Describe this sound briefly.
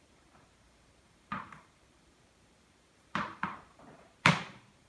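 A series of sharp knocks: two lone ones early.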